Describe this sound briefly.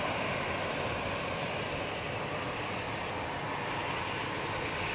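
Jet engines of an Airbus A320-214, twin CFM56-5B turbofans, running with a steady whine while the airliner holds lined up on the runway before its takeoff roll.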